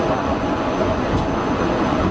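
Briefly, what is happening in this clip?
Steady cockpit noise of an Embraer KC-390 Millennium taxiing: its two IAE V2500 turbofans run at low taxi power under a dense, even rumble from the rolling airframe.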